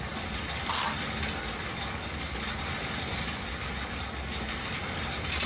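Air exercise bike being pedaled: its fan wheel spinning with a steady whoosh and low hum, with two brief sharp clicks, one about a second in and one near the end.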